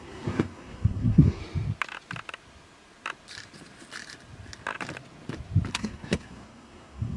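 Scattered light clicks, small rattles and soft knocks with some rustling, irregular and never steady, like handling noise close to the microphone.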